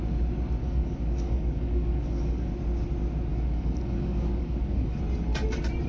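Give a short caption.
MTR Airport Express electric train pulling away from the platform, heard from inside the carriage.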